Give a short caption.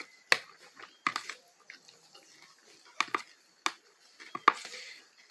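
Close-miked eating sounds: irregular sharp wet clicks and crunches of chewing, with a fork working through food in a plastic bowl.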